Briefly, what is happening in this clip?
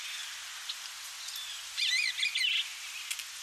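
Bluebird singing over a steady field-recording hiss.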